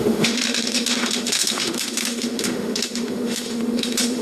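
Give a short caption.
A quick, irregular run of sharp clicks and clinks, like small hard objects knocking together.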